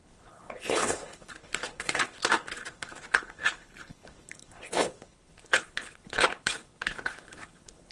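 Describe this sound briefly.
Close-miked eating of steamed snow crab: chewing, with sharp clicks and crackles of crab shell being broken and picked apart in clusters.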